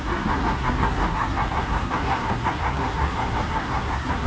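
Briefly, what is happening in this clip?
A machine, engine-like, running steadily with a rapid, even pulse.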